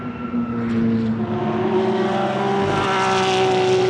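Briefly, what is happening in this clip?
Porsche 992 GT3 R's naturally aspirated 4.2-litre flat-six racing engine driving past on track, its pitch climbing under acceleration and dropping several times.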